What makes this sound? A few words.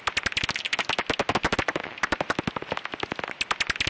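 bat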